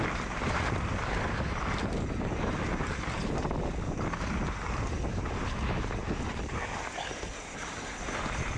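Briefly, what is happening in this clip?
Wind buffeting the microphone, with rushing tyre and trail noise, as a mountain bike descends at speed.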